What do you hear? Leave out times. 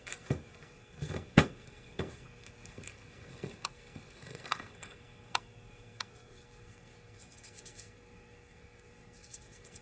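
Scattered knocks, thunks and clicks of a metal hand-cranked pasta machine being set down on a table and worked to roll polymer clay into a sheet.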